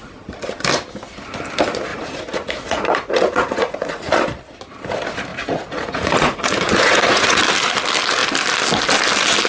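A box of toddler rice cookies being opened and the plastic-wrapped packets inside handled: a few separate taps and rustles at first, then steady crinkling of plastic wrappers from about six and a half seconds in.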